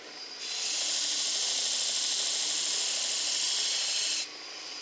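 A 1x42 belt sander with a 100-grit belt running, with the tip of a golf shaft pressed against it for about four seconds, giving a loud, high hiss; the belt keeps running after the shaft is lifted. The sanding roughens the shaft tip so the epoxy will grip inside the clubhead's hosel.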